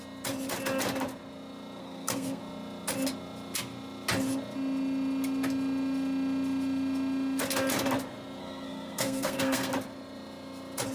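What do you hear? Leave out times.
Hydraulic gutter elbow crimping machine cycling.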